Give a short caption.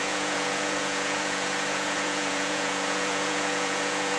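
Steady hiss with a low, even hum and no distinct events: room tone, or recorder and electrical noise.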